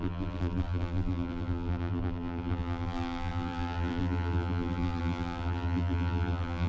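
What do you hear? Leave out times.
TVS Apache RR 310's single-cylinder engine running at steady high revs at speed, over a steady rush of wind noise.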